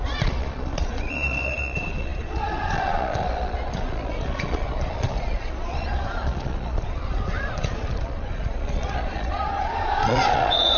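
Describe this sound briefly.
Air volleyball rally on an indoor court.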